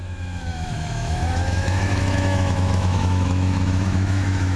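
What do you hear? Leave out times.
Lynx snowmobile engine driving past, pulling a sled of firewood.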